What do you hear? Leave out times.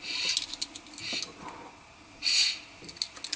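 Short hisses and a run of sharp clicks as a gas lighter is worked to light a small ceramic burner running on a refilled camping gas canister.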